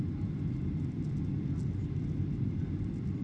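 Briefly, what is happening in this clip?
Steady low rumble of jet engine and airflow noise heard inside an airliner's cabin from a window seat beside the turbofan engine, with a faint steady whine above it, as the plane descends to land.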